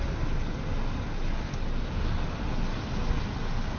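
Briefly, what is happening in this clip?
Steady rumbling wash of river water surging and breaking as a superyacht's hull slides sideways off the launch ways into the river.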